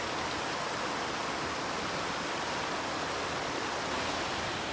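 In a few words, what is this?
waterfall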